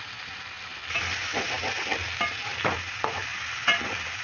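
Potatoes and fresh field beans sizzling in oil in a steel kadai while a perforated steel ladle stirs them. From about a second in the stirring gets louder, with repeated scrapes and clinks of the ladle against the pan.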